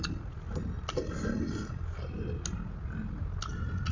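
Close-up mouth sounds of a man chewing a mouthful of rice and chicken curry: lip smacks and tongue clicks, a handful of sharp clicks spread through, over steady low background noise.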